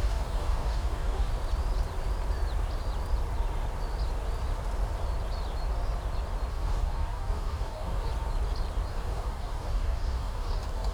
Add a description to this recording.
a morning in spring, at the poplar trees, with field larcs, dun crows, a nightingale and others, (Sony PCM D50, DPA4060)